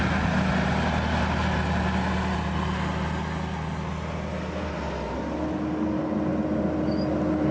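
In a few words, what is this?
skidder engine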